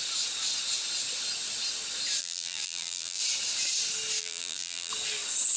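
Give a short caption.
Forest ambience.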